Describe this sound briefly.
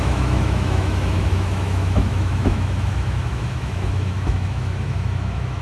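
Kanto Railway KiHa 2000 diesel railcar pulling away from the platform.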